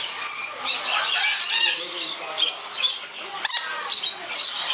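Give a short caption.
Many caged parrots and cockatoos calling over one another: a dense, unbroken mass of short, high calls.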